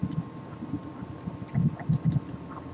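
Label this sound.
stylus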